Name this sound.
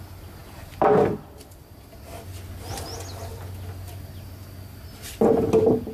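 knocking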